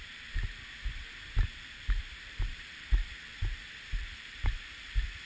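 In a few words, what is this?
ski boots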